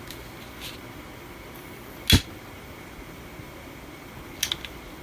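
A lighter being struck: one loud, sharp click about two seconds in, then a quicker, softer double click a couple of seconds later.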